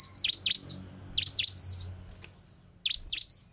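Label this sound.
prinia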